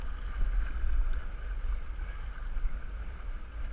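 Fast floodwater rushing and churning around a kayak. A heavy low rumble of wind buffeting the camera microphone rises and falls under it.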